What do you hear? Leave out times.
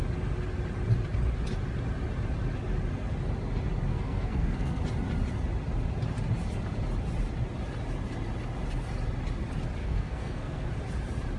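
A car driving, heard from inside the cabin.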